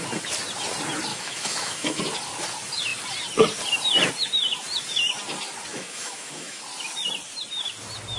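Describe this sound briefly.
Birds calling faintly with short, falling chirps.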